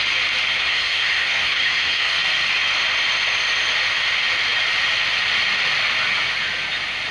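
Steady background hiss with no distinct events, dropping a little about six and a half seconds in.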